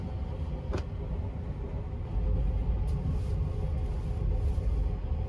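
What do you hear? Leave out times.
Steady low rumble of the Sunrise Express sleeper train running, heard inside a private compartment.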